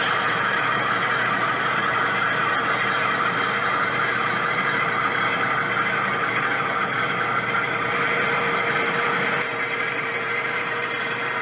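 HO scale model diesel locomotives running on track, their sound decoders playing a steady diesel engine sound, with the hum of the models' motors and wheels. It drops a little in level about nine and a half seconds in.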